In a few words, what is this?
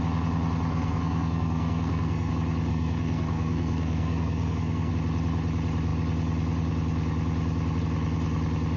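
car exhaust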